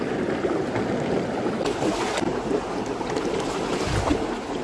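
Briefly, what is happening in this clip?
Shallow creek water rushing and babbling over rocks, with splashing as hands rinse a small fish in the current.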